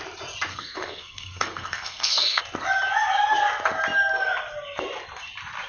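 A rooster crows once, a long call of about two seconds starting about two and a half seconds in. Under it is scratchy rustling of dry palm fronds as kittens tussle among them.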